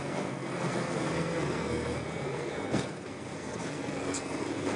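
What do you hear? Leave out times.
Log skidder's engine running steadily, heard from inside the operator's cab.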